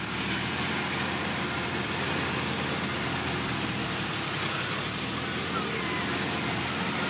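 Sonalika DI-50 RX tractor's diesel engine running steadily as the tractor drives along, heard close up from the driver's seat.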